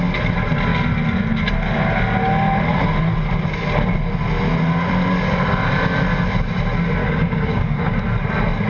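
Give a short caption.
Toyota 1JZ straight-six engine in a Ford Escort hillclimb car, heard from inside the cabin, driven hard up the course. The engine note climbs and falls again and again as the car accelerates, shifts and lifts for corners.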